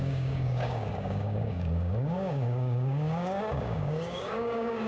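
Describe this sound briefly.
Rally cars at full throttle.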